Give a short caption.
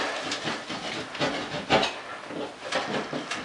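Painted popcorn ceiling texture being scraped and peeled off drywall with a hand scraper: irregular rasps, rustles and tearing of the paper layer, with a few sharp ticks.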